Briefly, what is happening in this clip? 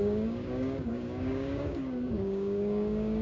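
Turbocharged Honda GSR (B18C) four-cylinder in a Civic hatchback launching down the drag strip. After a low steady idle the revs climb and flare up and down several times as the street tires spin.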